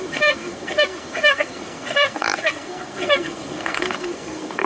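A waterbird calling in a rhythmic series of short, evenly pitched calls, about two a second, with one harsher, noisier call about two and a half seconds in; a few fainter calls follow near the end.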